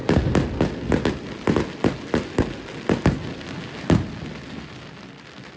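Aerial firework shells bursting in quick succession, a sharp bang about every quarter to third of a second, the last strong bang about four seconds in. After that the bursts stop and a fainter crackling trails off.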